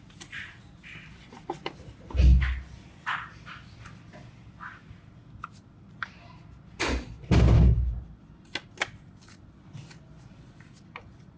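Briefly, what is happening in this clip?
Square of origami paper being folded and creased by hand: scattered rustles, crinkles and light taps of paper against paper and the table.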